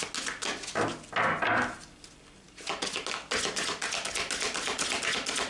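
A deck of oracle cards being shuffled by hand: a quick run of light card snaps that pauses briefly about two seconds in, then carries on.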